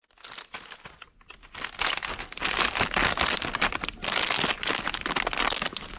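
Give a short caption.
Foil potato-chip packet crinkling and rustling in dense, rapid crackles as it is torn open and handled, the chips inside crunching as they are crushed.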